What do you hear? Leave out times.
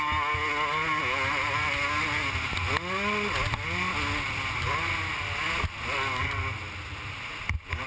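Motocross dirt bike engine revving up and down through the gears, the pitch climbing and falling over and over, with the throttle shut off briefly several times.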